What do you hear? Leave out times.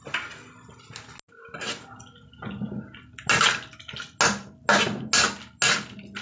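Metal spatula stirring squid rings in a pan of sauce: wet scraping and clatter against the pan.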